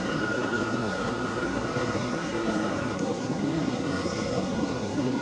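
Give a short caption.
Heavy asphalt-paving machinery running steadily: diesel engines and hydraulics working as the paver and rollers lay asphalt.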